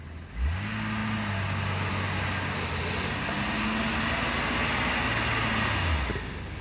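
Jeep Cherokee engine revving up about half a second in and held high and steady while it ploughs through deep snow, with the tyres churning snow; the revs drop away near the end.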